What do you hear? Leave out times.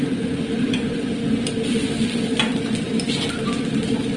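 Tomatoes, onion and garlic sizzling as they roast on aluminium foil over a gas stove burner.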